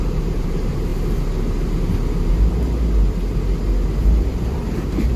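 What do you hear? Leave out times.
Car driving, heard inside the cabin: a steady low rumble of engine and road noise that rises and falls a little with speed.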